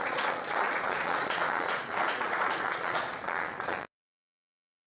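Audience applauding, a dense patter of many hands clapping, which cuts off abruptly about four seconds in.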